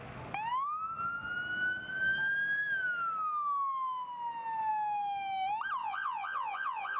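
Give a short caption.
Emergency vehicle sirens on responding fire apparatus.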